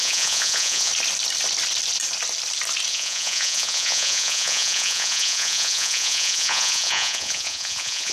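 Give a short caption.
Whole scored fish sizzling steadily as they fry in shallow oil in a pan.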